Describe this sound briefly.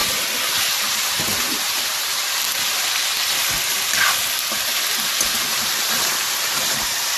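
Chicken and vegetables sizzling steadily in an aluminium wok.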